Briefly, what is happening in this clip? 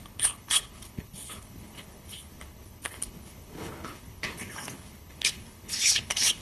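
Sofirn SP40 flashlight's aluminium parts handled and screwed together.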